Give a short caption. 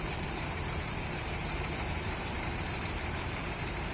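Diesel engine of a Balkar combine harvester on a 65 hp Swaraj 963 FE tractor, running steadily while it harvests wheat.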